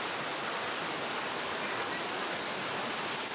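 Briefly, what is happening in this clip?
Fast, turbulent floodwater rushing past: a steady, loud, unbroken rush of flowing water.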